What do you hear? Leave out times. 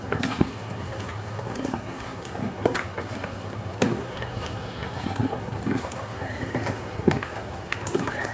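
Wet squelching and squishing as gloved hands knead marinated chicken pieces and vegetables in a plastic bowl, with irregular small slaps and clicks, over a steady low hum.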